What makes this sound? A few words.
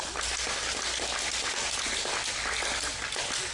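taps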